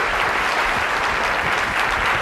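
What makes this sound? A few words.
applause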